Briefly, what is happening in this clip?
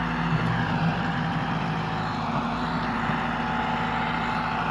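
Massey Ferguson tractor's diesel engine running under load as it pulls a trailer on a steep dirt track, holding a steady pitch.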